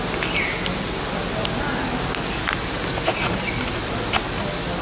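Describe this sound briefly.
Rural outdoor ambience with faint, repeated bird chirps and a few sharp clicks.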